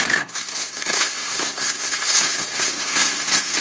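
Plastic bubble wrap crinkling and crackling as hands unwrap a small package, loudest in the first half second.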